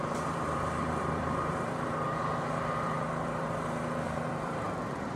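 A motor engine running steadily at constant speed, a hum of several even tones over a noisy bed; its lower tones drop away about four and a half seconds in.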